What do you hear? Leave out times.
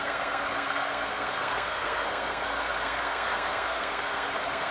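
Handheld hair dryer blowing continuously onto hair: a steady rush of air with a faint constant whine from its motor.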